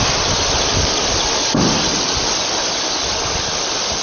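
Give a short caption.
Outdoor ambience.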